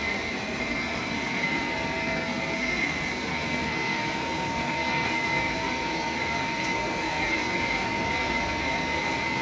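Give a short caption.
Plastic-recycling extruder line with a self-cleaning screen changer running, a steady machine drone with a constant high-pitched whine.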